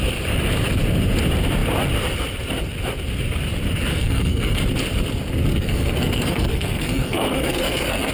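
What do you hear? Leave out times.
Wind buffeting the microphone and mountain bike tyres rolling over loose, dusty dirt and rock on a fast downhill run, with scattered knocks and rattles from the bike over bumps.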